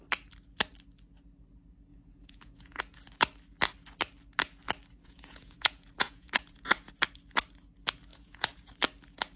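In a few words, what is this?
clicks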